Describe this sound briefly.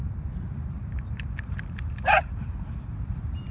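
Dogs barking in play.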